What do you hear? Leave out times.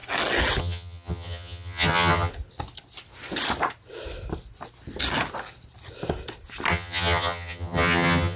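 Paper rustling and crinkling in irregular bursts as sheets of a drawing pad are turned over and handled.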